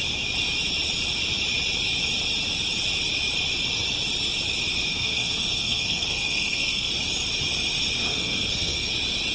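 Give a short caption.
Amazon rainforest night chorus of insects: a dense, steady, high-pitched trilling and buzzing from many callers at once, with fainter, higher thin tones coming and going on top.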